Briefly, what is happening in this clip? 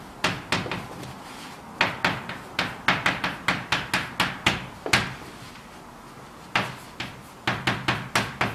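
Chalk on a blackboard as Japanese characters are written: runs of quick, sharp taps and short strokes.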